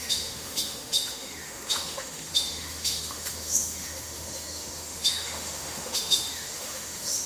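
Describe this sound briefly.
Swamp ambience: scattered short bird chirps and clicks, a few rising, over a low steady hum.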